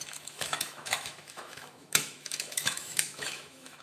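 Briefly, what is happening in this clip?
Hands rummaging through a fabric pencil case: pens and small plastic items clicking and clattering against each other, with rustling of the fabric. Sharp clicks come in quick irregular clusters.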